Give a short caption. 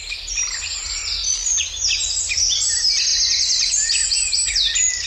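Common redshank calling over and over.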